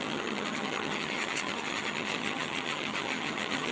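Plastic sieve being shaken over rice flour, a steady rapid rhythmic rubbing and scratching as the powder sifts through the mesh.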